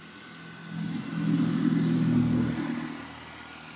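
A vehicle's engine swells to a peak about two seconds in and then fades away, like a vehicle passing close by.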